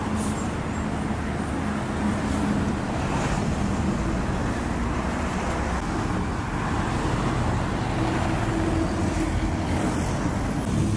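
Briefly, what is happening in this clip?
City buses driving past in road traffic, their diesel engines running.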